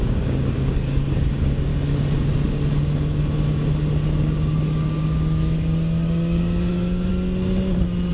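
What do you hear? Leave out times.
BMW S1000XR's inline-four engine pulling at steady revs.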